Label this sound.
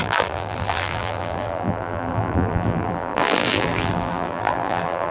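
rifle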